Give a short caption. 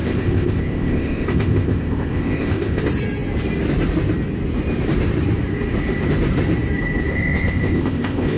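Freight train of railroad tank cars rolling past close by, a steady rumble of steel wheels on the rails.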